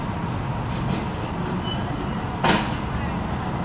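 Steady low rumble of a car engine idling, with a single short, sharp knock about two and a half seconds in.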